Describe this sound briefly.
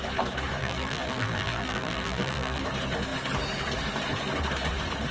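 Water falling from a pumped spout and splashing steadily, with a low machine hum under it.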